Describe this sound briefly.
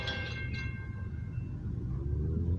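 Diesel freight locomotive's engine revving up.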